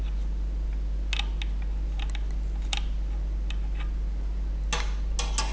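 Scattered light metallic clicks and taps as the small brass safety valve cover is unscrewed from a model traction engine's boiler, over a steady low hum.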